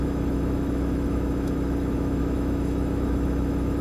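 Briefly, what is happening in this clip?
Mitsubishi Delica D5's engine idling steadily, heard from inside the cabin.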